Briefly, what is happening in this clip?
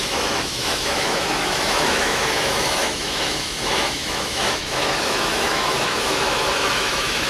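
Brazing torch flame burning with a steady hiss as it heats a copper pipe joint while brazing rod is fed in.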